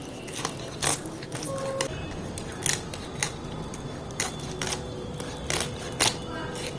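Rohu fish being cut on a boti, the upright kitchen blade: irregular sharp crackling clicks as the fish is pressed and drawn against the blade.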